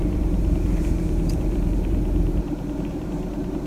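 A car engine idling, heard from inside the cabin as a steady low hum. The lowest part of the hum drops a little about two and a half seconds in.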